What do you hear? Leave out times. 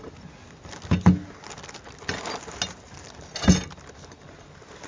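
Packing sheets and parts being handled in a cardboard shipping box.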